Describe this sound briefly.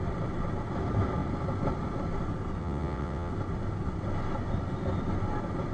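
A motorcycle engine running at a steady cruise, heard from the rider's own bike.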